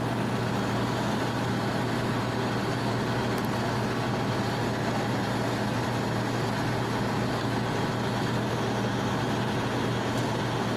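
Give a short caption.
Aerial ladder fire truck's engine running at a steady, unchanging pitch while the raised ladder is held up.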